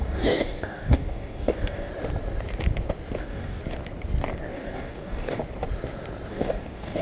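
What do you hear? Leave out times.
Footsteps walking on a wet, muddy, gravelly track.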